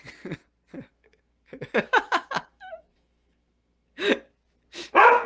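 A dog's whiny vocalizing: a short falling whine, then a quick run of about five yelping calls around two seconds in, a faint wavering whine, and louder barks near the end. It is the sound of an upset dog complaining for attention.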